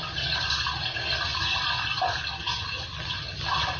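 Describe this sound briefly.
Water splashing and sloshing in the sewer below a bathroom floor drain, heard up through the steel grate, with faint irregular knocks now and then.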